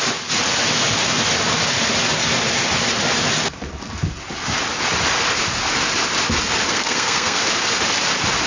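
Dry wood shavings pouring out of a plastic sack onto a sheet-metal tray: a steady rustling hiss, with a short break about three and a half seconds in.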